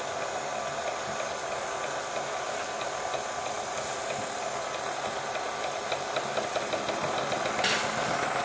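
Homemade single-cylinder model steam engine running steadily under steam: a constant hiss with a fast, light mechanical ticking. A sharp click sounds once, about seven seconds in.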